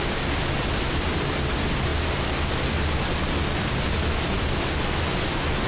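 Steady, even hiss with a low hum underneath, unchanging throughout; background noise with no distinct event.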